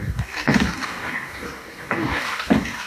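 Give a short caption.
Kayak paddling.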